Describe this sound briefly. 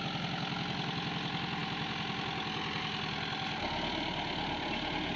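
Mahindra Arjun 605 tractor's diesel engine running steadily under load, pulling an 8.6 ft super seeder whose rotary tiller churns through paddy stubble.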